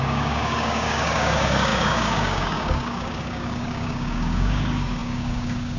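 A four-wheel-drive ute's engine running as it drives past close by, its engine and tyre noise swelling over the first couple of seconds and then easing, with a low rumble rising again near the end.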